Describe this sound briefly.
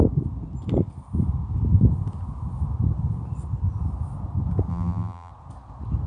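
Wind buffeting an outdoor microphone.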